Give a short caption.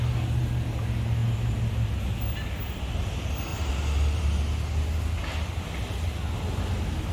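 Street traffic.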